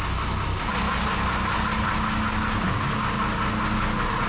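Charter boat's engine running steadily at low revs, a low even hum under a haze of wind and sea noise.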